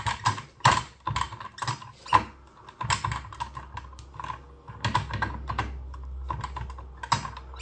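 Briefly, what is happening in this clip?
Irregular, rapid metallic clicks and taps of a lever-lock pick working the levers inside an opened Fiam Iseo 6+6 lever lock, as the levers are lifted and set one by one.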